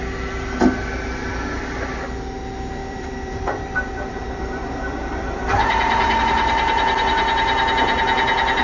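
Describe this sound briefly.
Kingston LC38X160 CNC hollow-spindle flat-bed lathe powered up, with a steady electrical hum.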